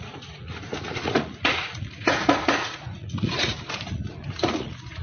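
Pieces of cut natural stone cladding knocking and clinking against each other as they are picked up and shifted in a heap on scaffold boards: an irregular string of sharp knocks, the loudest a cluster about one and a half seconds in, over a low background rumble.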